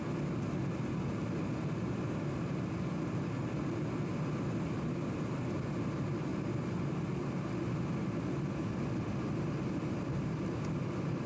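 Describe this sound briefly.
Steady cabin noise of a Boeing 747-400 airliner in flight over the wing: a low, even rumble of engines and airflow.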